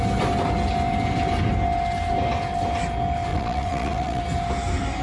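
Shin-Keisei 8800-series electric train standing at a platform: a steady whine from the train, and a thud about one and a half seconds in as its doors shut. Near the end the rising whine of its VVVF inverter traction motors starts as the train begins to pull away.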